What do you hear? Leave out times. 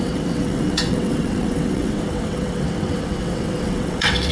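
Steel spoon clinking and scraping against a stainless steel tumbler as wheat-flour mixture is packed into it.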